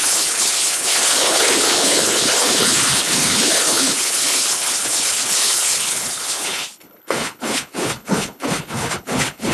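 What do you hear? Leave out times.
A spray hissing steadily as a carpet is sprayed during cleaning.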